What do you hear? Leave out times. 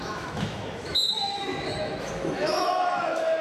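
Basketball dribbling and bouncing on a hardwood gym floor during live play, with many short knocks, under overlapping shouts and talk from players and spectators echoing in a large gym.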